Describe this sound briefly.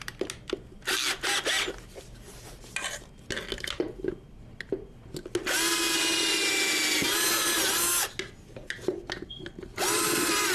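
Cordless drill with a 3/8-inch bit boring out the four cap-screw holes in the base of a prosthetic socket.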